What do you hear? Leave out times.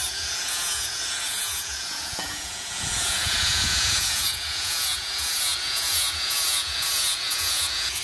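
Handheld angle grinder working a steel knife blade.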